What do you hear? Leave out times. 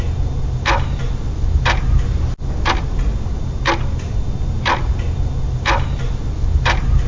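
Clock-style ticking, the kind of countdown timer effect that runs while a quiz question is on screen.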